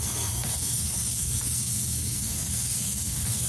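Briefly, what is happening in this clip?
Iwata airbrush spraying paint: a steady hiss of compressed air.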